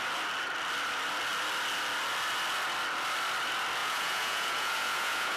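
Sprint car's V8 engine running steadily at an even pitch, heard from a camera mounted in the car's cockpit.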